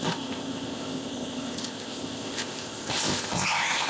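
A man swinging on a vine hanging from a tree: a steady low rustle, then about three seconds in a sudden burst of rustling and a thud, followed by a short cry.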